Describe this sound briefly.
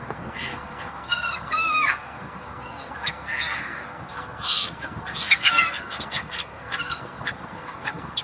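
Gulls calling over the water: many short, harsh cries, some in quick series, scattered throughout. Underneath is the steady rush and faint hum of the moving ferry.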